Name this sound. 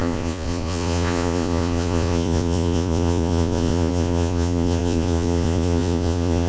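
car engine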